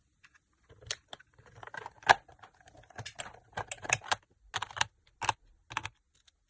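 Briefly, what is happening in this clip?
Hard plastic toy shell parts clicking and knocking as they are handled and pressed together.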